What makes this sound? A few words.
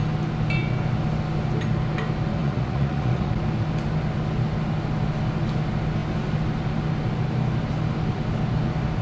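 tape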